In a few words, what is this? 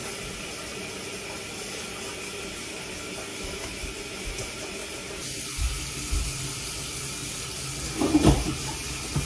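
water tap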